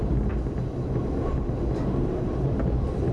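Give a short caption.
KiHa 52 diesel railcar running, heard from inside the cabin: a steady diesel engine drone and the rumble of wheels on the track, with a few faint clicks from the rails.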